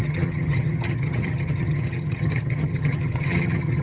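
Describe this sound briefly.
Loud, steady rumble of wind buffeting the microphone of a camera riding on a mountain bike in motion.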